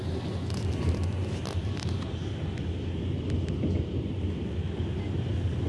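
Wuppertal Schwebebahn suspended monorail car running along its overhead rail, heard inside the cabin: a steady low rumble, with a few faint clicks a half to one and a half seconds in.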